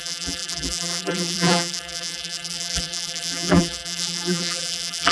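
Plastic LEGO pieces clicking as they are handled and pushed together: three short, sharp clicks a second or two apart, the middle one the loudest.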